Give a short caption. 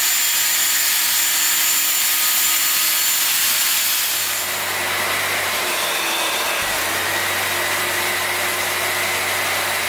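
A cordless drill spins a scrub brush against a carpet floor mat with a steady high whine.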